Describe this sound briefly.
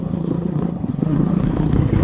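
Coolster Mini Jeep's 125cc engine revving up and down as it drives, swelling louder as it comes near and fading as it moves off, several times over.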